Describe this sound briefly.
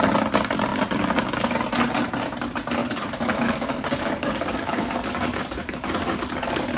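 Commercial popcorn machine running: a steady motor hum under a dense crackle of popping kernels, with popped corn tumbling out onto a stainless steel table.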